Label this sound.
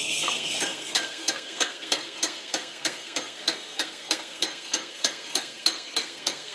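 power hammer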